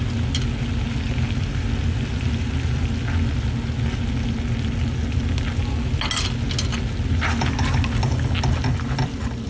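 Soy-and-sugar sauce bubbling and sizzling steadily in a wok. There is one sharp clink about six seconds in, then a spatula stirring and scraping the pan near the end.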